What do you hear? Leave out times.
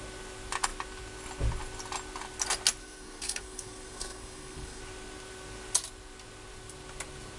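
Scattered small clicks and metallic clinks as a screwdriver, screws and a PS4 motherboard with its metal bracket are handled during disassembly, with a few sharper knocks as the board is lifted and set down. A steady low hum runs underneath.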